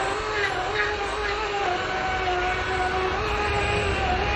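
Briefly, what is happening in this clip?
EGO 18-inch 56-volt battery chainsaw cutting through a log, its motor and chain giving a steady whine that wavers slightly in pitch under load.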